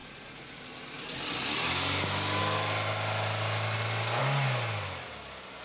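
Hyundai Getz 1.4-litre DOHC 16-valve four-cylinder engine running at raised revs, with a quick rev that rises and falls about four seconds in before the engine note drops back. A loud steady hiss of engine noise runs underneath; the seller rates this engine as tested good.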